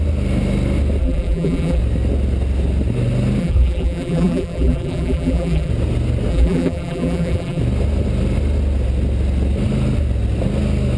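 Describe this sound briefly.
Polaris Sportsman 850 XP ATV's parallel-twin engine running while riding, its pitch rising and falling over and over as the throttle is worked, with tyre noise on a rocky dirt trail underneath.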